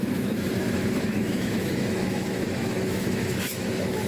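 Cherry-tomato grading machine running: a steady mechanical hum with a few light clicks as tomatoes drop through its chutes.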